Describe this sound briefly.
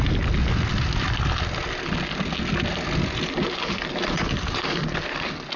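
Mountain bike riding down a dirt forest singletrack: knobby tyres rolling over dirt, leaves and roots, with frequent sharp rattles and clicks from the bike over bumps.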